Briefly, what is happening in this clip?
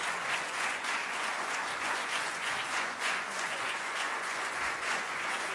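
Audience applauding, breaking out suddenly and continuing steadily.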